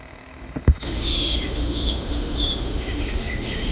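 A sharp click about a second in, then a steady low rumble and hiss of workshop background with short, high chirping notes repeating over it.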